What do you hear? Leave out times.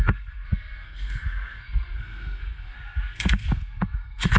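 Footsteps and gear rustle on a wooden floor, with sharp cracks of airsoft gunfire scattered throughout, several in quick pairs.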